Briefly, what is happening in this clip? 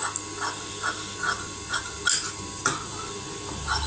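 Tailoring scissors snipping through blouse fabric.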